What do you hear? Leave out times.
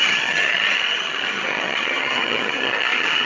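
Model Belgian suburban trams running on an exhibition layout, their onboard sound modules playing realistic tram running sounds, over a steady background of visitors' voices.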